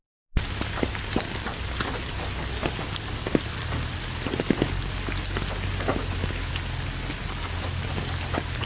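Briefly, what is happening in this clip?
Steady rain falling, a constant patter with many individual close drops ticking.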